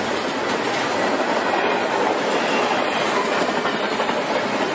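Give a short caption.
A long BNSF freight train's cars rolling past at speed: steady wheel-on-rail noise with clickety-clack from the wheels.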